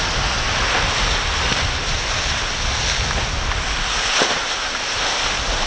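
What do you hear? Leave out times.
Rough water and breaking waves with wind buffeting the microphone, and motorboats running through the chop.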